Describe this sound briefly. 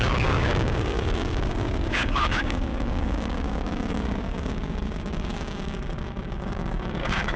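Soyuz-2.1a rocket's first-stage RD-107A and RD-108A engines running at full thrust through lift-off and climb.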